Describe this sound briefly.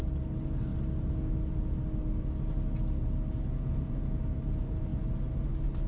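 Engine running at a steady drone, with two constant hum tones over a low rumble. Short patches of faint voices come through it a few times.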